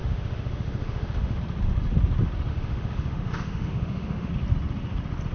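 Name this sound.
wind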